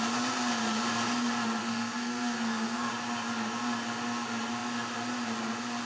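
Mondial countertop blender running at a steady speed, its motor humming with a dense whir as it blends a liquid chocolate pudding batter.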